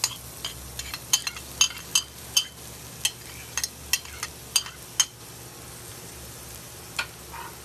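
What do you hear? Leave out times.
Shredded carrot and chopped onion sizzling in coconut oil in a stainless steel pan, stirred with a metal spoon. A run of sharp spoon clicks comes first.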